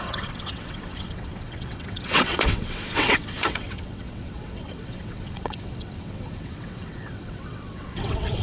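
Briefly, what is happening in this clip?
Cedar strip canoe being paddled on calm water: quiet paddle strokes and water trickling off the blade.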